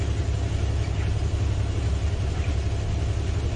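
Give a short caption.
International semi-truck's MaxxForce 13 inline-six diesel running steadily at highway cruise, heard from inside the cab as a deep, even drone. Over it lies the hiss of rain and road spray.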